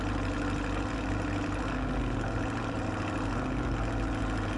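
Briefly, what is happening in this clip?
A C8 Corvette's V8 engine idling steadily as the car backs slowly down a car-transporter ramp.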